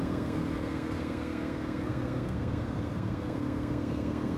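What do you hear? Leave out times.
Suzuki DR-Z400E's single-cylinder four-stroke engine running steadily under way on a dirt forest road.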